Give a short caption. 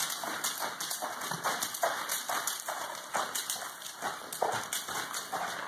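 A horse's hoofbeats in a steady rhythm on soft dirt arena footing as it is ridden at a canter.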